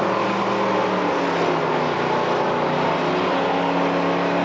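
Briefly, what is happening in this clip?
Engines of two drag-racing cars, a 1972 Buick Skylark Stage 2 and an early Chevrolet Camaro, at full throttle down the quarter-mile, the pitch climbing and dropping back at gear changes.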